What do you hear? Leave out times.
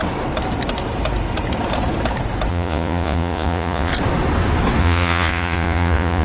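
Car engine and road noise heard from inside a Mercedes-Benz cabin while driving slowly.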